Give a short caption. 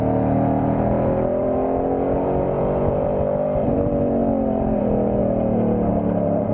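Race pickup truck's engine heard from inside the cab under racing load.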